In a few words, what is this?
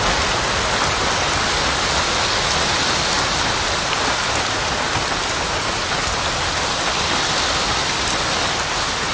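rain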